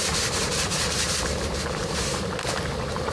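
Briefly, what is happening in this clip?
Seasoning granules shaken from a packet into a wok of simmering goat stew.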